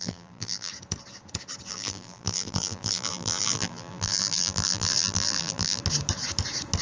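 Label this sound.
stylus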